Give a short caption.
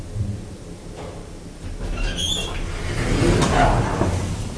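Schindler 3300 elevator's sliding doors moving: a low hum.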